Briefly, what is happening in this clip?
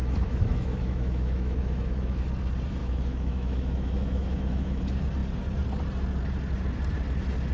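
A vehicle's engine and road noise heard from inside the cab while driving on a snow-covered road: a steady low drone.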